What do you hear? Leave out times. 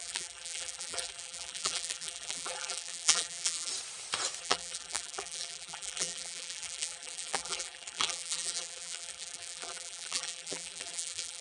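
Chopped onions frying in hot oil in a kadhai, a steady sizzle, being browned lightly. A metal slotted spoon scrapes and clicks against the pan as they are stirred.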